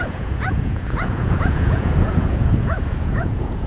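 Wind buffeting the microphone over small waves breaking on a sandy shore, with a string of short, high chirping calls from an animal about twice a second.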